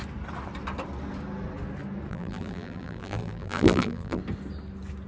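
Tata 407 Gold's 3000 cc four-cylinder diesel engine idling steadily, with a sharp metal clunk about three and a half seconds in and a smaller one just after.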